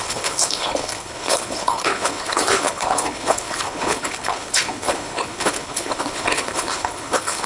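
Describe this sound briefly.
A person chewing a crisp fresh vegetable salad of greens and shredded carrots close to a clip-on microphone: a run of irregular small crunches.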